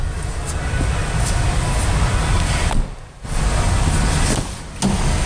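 A 2012 Nissan Maxima's door shut with one sharp thud about two and a half seconds in, then a click near the end as a door is handled, over steady rustling of someone moving about the car.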